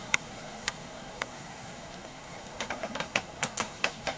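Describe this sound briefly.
Computer keys clicking as image frames are stepped through on screen: a few scattered single clicks.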